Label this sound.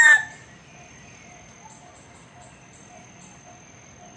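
junglefowl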